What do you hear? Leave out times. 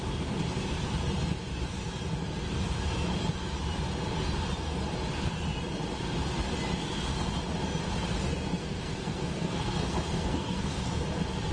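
Empty crude-oil tank cars of a freight unit train rolling past at a grade crossing: a loud, steady rumble of steel wheels on rail with clickety-clack over the rail joints.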